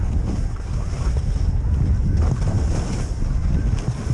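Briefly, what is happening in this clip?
Wind buffeting a camera microphone during a fast ski descent, a loud, continuous low rumble. A few brief swishes of skis turning through powder snow rise above it.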